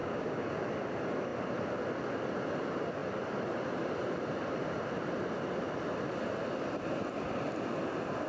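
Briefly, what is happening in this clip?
Fast-flowing river water rushing steadily near a waterfall, an even, unbroken sound.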